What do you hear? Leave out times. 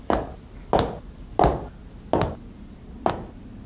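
A young child's brief babble.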